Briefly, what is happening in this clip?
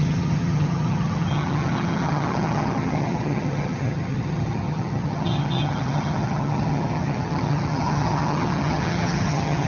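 Road traffic noise.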